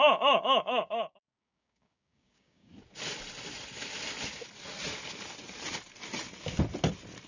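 A man laughing "ha-ha-ha-ha" in quick, even bursts, cut off abruptly about one and a half seconds in. After a short silence comes a rustling hiss of movement inside a car, with a couple of low thumps near the end.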